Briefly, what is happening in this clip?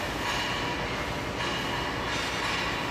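Metal-fabrication shop machinery running.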